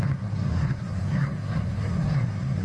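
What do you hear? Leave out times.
Heavy truck's diesel engine running, a deep steady rumble with a regular pulsing rhythm.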